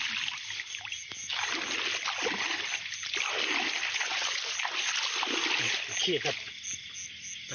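Water splashing and sloshing as a hand gropes about in a shallow ditch, loudest through the middle few seconds. Insects chirp in a steady pulse behind it.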